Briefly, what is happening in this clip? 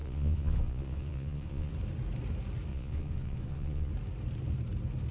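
Car driving on a rain-soaked road, heard from inside the cabin: a steady low rumble of engine and tyres on wet pavement.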